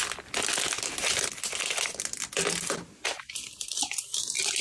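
Clear plastic packaging crinkling in irregular crackles as it is pulled out of a canvas drawstring pouch, thinning out after about three seconds.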